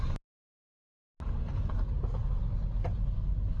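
Car cabin with the steady low rumble of engine and road noise as the car drives past a fire. Two faint sharp cracks come about two and three seconds in, likely asbestos-cement roof slate bursting in the blaze. The sound cuts out completely for about a second near the start.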